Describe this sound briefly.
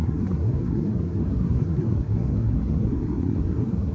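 Steady low rumble of an Airbus A330 airliner, even throughout with no rise or fall.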